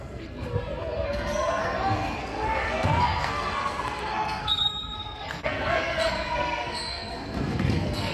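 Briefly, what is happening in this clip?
Basketball game in a gym: a ball bouncing on the court amid voices of players and spectators, echoing in the large hall.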